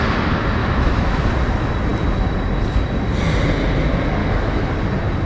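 Steady low rumbling background noise of a large industrial hall, with a faint steady high whine.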